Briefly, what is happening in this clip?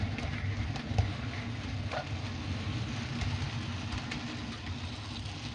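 OO gauge model diesel locomotive hauling a goods train past, with a steady low hum from the running train and occasional clicks from the wheels on the track.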